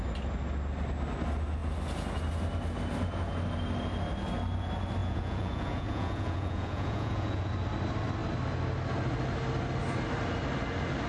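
NJ Transit commuter train's coaches rolling past close by as the train pulls out of the station, a steady low rumble, with a faint whine rising slowly in pitch as it picks up speed.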